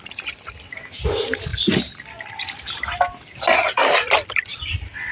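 Water poured from a bowl over a dog being bathed, splashing and dripping off its coat in a few short spells.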